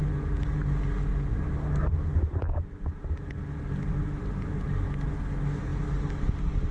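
Motorboat's outboard engine running steadily at cruising speed, with wind on the microphone. The sound dips briefly about two and a half seconds in.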